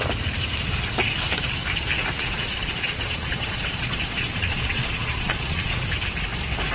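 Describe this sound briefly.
Hot oil sizzling and crackling steadily with scattered pops as catfish and tofu deep-fry in woks over wood fires.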